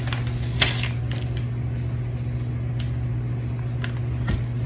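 Painter's tape being peeled off a painted metal piece by hand: soft rustling with a few small crackles as it lifts, over a steady low hum.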